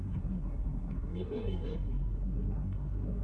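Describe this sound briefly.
Steady low rumble of a car's engine and tyres heard from inside the cabin while driving.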